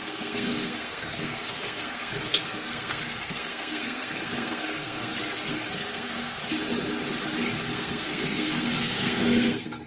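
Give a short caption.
Bathroom tap running water into a sink, splashing steadily.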